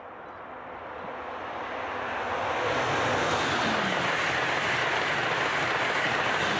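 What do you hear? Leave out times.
Amtrak Acela Express electric high-speed trainset approaching and passing at speed.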